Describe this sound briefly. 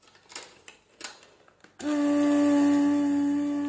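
Small electric motor of a desoldering pump humming at a steady pitch.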